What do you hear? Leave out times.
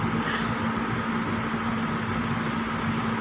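A steady machine hum with a constant low tone over an even hiss, with a faint click or two.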